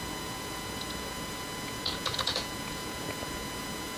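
A quick run of four or five computer keyboard key presses about two seconds in, one of them on the numeric keypad, over a faint steady electrical hum.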